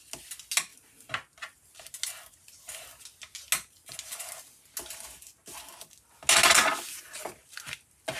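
Cardstock being handled by hand: a string of small taps and rustles as a glued, folded paper card is pressed down, with one louder rustle of the card about two-thirds of the way through and a softer one near the end.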